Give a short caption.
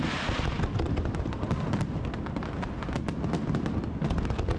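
Aerial fireworks display: a dense, continuous barrage of bangs and crackling bursts.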